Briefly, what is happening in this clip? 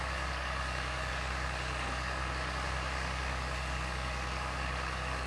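John Deere 8310 tractor's six-cylinder diesel engine running steadily as it drives a Grimme SE 150-60 twin-row potato harvester, whose machinery runs along with it. The sound is an even, unbroken drone with a few higher steady tones above it.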